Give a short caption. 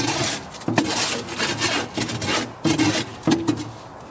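Concrete being mixed by hand in a wheelbarrow.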